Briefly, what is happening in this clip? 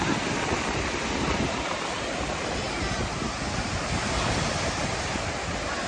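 Sea waves breaking and washing up on a sandy beach, a steady surf noise, with wind buffeting the microphone in a low rumble.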